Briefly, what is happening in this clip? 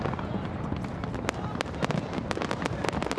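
Large aerial fireworks display.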